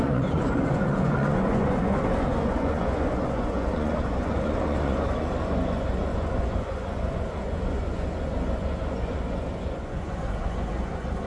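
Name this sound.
model train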